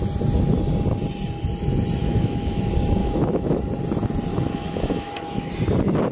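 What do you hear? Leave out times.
Aircraft turbine noise: a loud, uneven rumble with a steady whine over it.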